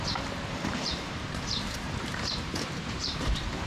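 Footsteps along a wet path, with a short, high, falling squeak repeating about every three-quarters of a second and a few sharp clicks over a steady noisy background.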